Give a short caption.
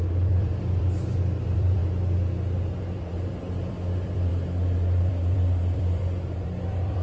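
MBTA commuter rail diesel locomotive running with a steady low engine drone as the train moves away.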